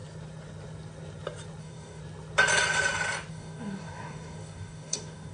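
Wooden spoon scraping and stirring canned tuna into a simmering sauce in a frying pan, with a light sizzle. About two and a half seconds in, a loud, sudden burst of noise lasts just under a second.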